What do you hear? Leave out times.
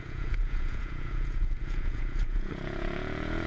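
125cc pit bike's single-cylinder four-stroke engine running hard under a rider, its pitch rising and falling again and again as the throttle is opened and eased off, with a heavy low rumble throughout.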